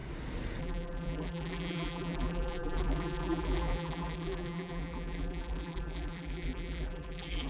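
Road traffic noise with a bus passing close by. The engine drone and tyre noise swell to a peak about three seconds in, then ease off.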